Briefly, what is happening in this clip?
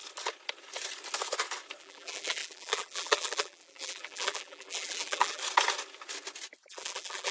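Crinkly material being handled close by.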